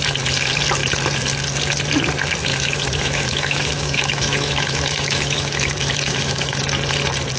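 Hot oil sizzling and crackling as battered small river fish deep-fry in a pot, a dense hiss full of fine pops, with a steady low hum underneath.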